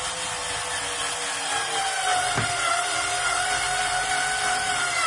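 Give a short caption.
Electric screwdriver driving a screw into the underside of a melamine-covered particle-board shelf.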